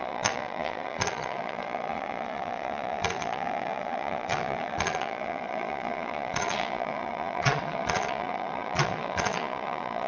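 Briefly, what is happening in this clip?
Blaisdell engine-compressor running.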